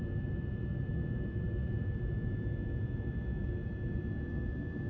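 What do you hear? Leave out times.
Jet airliner's engines at takeoff power, heard from inside the cabin: a steady loud rumble with a high whine held on one pitch.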